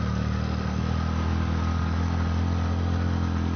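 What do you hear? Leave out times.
Small motorcycle engine running steadily at low speed on a rough dirt road.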